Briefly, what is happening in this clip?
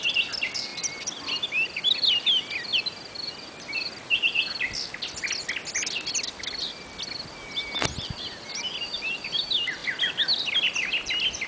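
Several wild birds singing and calling in short chirps and trills, over an insect chirping in a steady, even, high pulse.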